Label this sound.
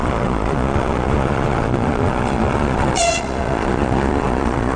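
passenger train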